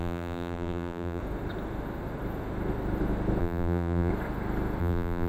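Single-cylinder diesel engine of an interlocking earth-block press running steadily, a low, even engine hum that holds the same pitch throughout.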